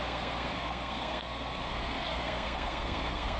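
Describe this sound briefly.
Steady rush of fast-flowing floodwater through a residential street, an even noise with no let-up.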